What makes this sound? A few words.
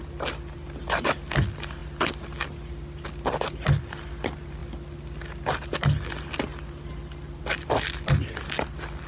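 footsteps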